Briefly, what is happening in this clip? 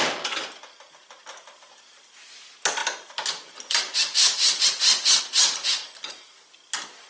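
Cordless impact driver run in about five short bursts, each a fast rattle of hammering, as it snugs down the bolts on a Polaris RZR XP 1000 primary clutch a little at a time in a crisscross pattern.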